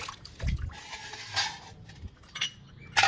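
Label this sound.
brass vessels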